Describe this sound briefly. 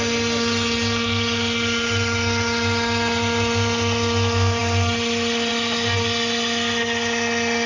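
CNC router spindle running with a steady whine as it moves over and mills a plywood sheet.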